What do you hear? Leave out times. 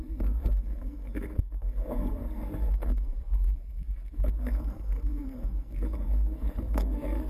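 Underwater ambience heard through a waterproof camera housing during a freedive: a steady low rumble of water with gurgling and faint wavering tones.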